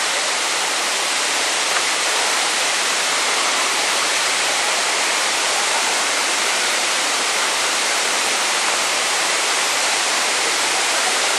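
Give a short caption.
Rushing water from a stream or waterfall.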